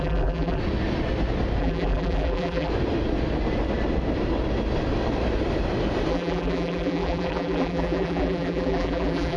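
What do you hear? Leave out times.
Freight cars of a long CN mixed and autorack train rolling past steadily, their steel wheels clacking over the rail joints in a continuous rumble.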